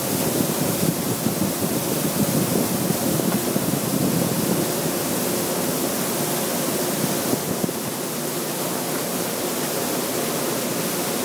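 A steady, loud rushing roar of wind-driven spray sweeping across a drilling rig floor.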